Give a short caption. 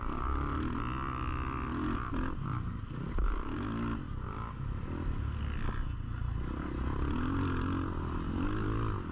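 Husqvarna FC450 motocross bike's single-cylinder four-stroke engine running under hard riding, revving up and falling back again and again with throttle and gear changes.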